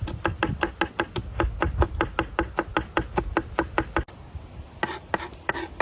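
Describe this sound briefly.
Chef's knife chopping garlic on a wooden cutting board.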